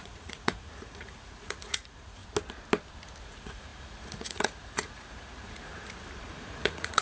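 Irregular sharp clicks and light scratching from a small metal tool poking and prodding through upholstery fabric on a dinette bench, feeling for covered bolt holes.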